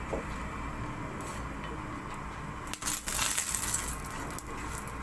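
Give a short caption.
Kitchen handling noise.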